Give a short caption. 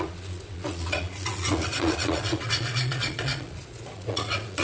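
Flat metal spatula scraping and scratching in irregular strokes across a tawa as a stuck ragi dosa is pried up and breaks apart, with sizzling underneath.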